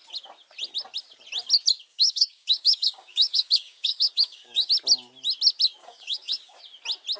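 A wet baby chick peeping continuously, short sharp high peeps at about three or four a second.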